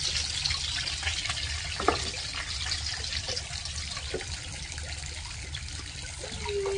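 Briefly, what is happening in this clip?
Fish frying in hot oil in a pan lined with banana leaf: a steady sizzle, with a couple of sharp metal clinks from the pan lid.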